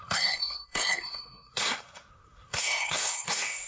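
Six shots from a Walther P22 .22 LR pistol, uneven in spacing and quicker toward the end, each followed by the clang and fading ring of a steel target being hit.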